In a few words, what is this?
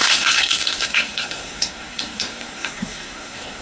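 frying oil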